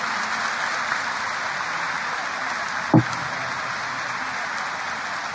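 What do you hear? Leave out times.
Audience applauding steadily after a talk.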